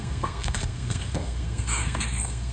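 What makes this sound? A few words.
room tone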